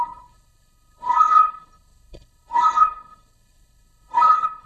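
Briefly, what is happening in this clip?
Human mouth whistling, overblown so that overtones sound: a quick run of about six short notes.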